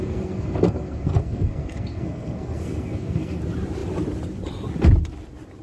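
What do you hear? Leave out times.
Steady outdoor street rumble with a couple of sharp clicks.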